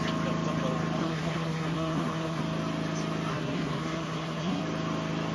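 A steady engine-like drone holding one fixed pitch over a haze of background noise.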